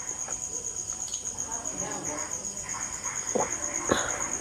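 A cricket chirping steadily in a high, fast pulsing trill. About three and a half seconds in come two light knocks as a plastic cup is picked up.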